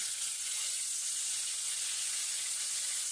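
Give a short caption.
Fish steaks rubbed with salt and turmeric sizzling steadily as they shallow-fry in hot oil in a frying pan.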